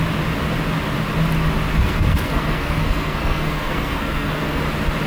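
Steady hum of an electric room fan with a low motor tone, and a few faint clicks from a plastic model car body being handled.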